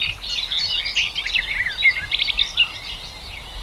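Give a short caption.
Birds chirping and singing, many quick overlapping calls, over a faint low rumble.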